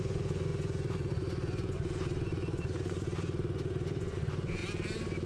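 Small youth dirt bike engine idling steadily with a rapid, even putter, warmed up and ready for a first ride.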